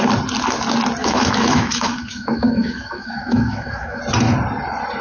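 Plastic whisk stirring milk in a steel saucepan on the stove, with irregular light clicks and scrapes where it hits the pan's bottom and sides.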